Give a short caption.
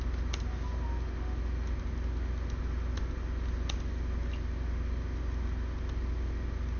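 Computer keyboard typing: scattered, irregular keystroke clicks over a steady low hum.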